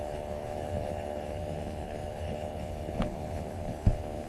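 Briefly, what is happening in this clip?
Steady electrical hum and buzz picked up by a computer microphone.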